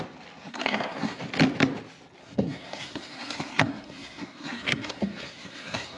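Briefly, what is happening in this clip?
Cardboard shipping box being opened by hand: cardboard and tape rustling and tearing, with scattered sharp knocks as the box and its flaps bump the wooden tabletop.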